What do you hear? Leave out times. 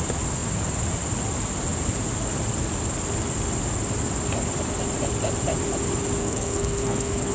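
Crickets chirring in a steady, unbroken high-pitched chorus at night.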